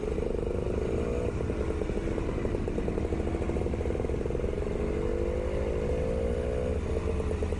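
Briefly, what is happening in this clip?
Suzuki V-Strom 1000's V-twin engine running as the motorcycle rides along at low speed, its pitch rising a few times as it accelerates.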